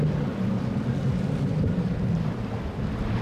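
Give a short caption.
Quad Mercury Racing 400 outboard engines on a Nor-Tech center console running at speed.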